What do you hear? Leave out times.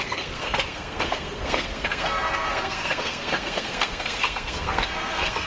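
Loaded freight cars rolling past at close range, their steel wheels clicking steadily over rail joints over a continuous rumble.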